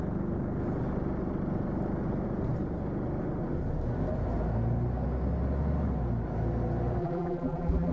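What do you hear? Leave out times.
Inside a Scania N94UB double-decker bus on the move: its 9-litre five-cylinder diesel and driveline run steadily.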